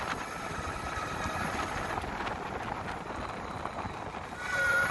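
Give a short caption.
Electric mountainboard's motors whining steadily under way, over the rumble of its off-road wheels rolling on the ground.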